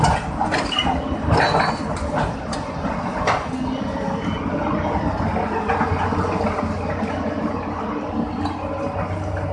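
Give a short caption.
Excavator engine running steadily.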